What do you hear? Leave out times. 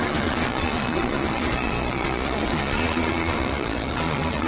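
Running noise of a plastic pipe extrusion line.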